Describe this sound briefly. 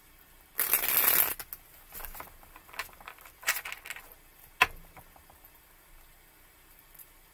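A tarot deck being shuffled by hand, poker-style.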